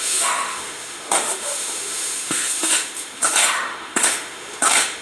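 A steel ladle scraping and knocking against a steel pan while roasted vermicelli is tipped into a pot of boiled milk. The sound is a string of metal clinks and scrapes, the sharpest one near the end.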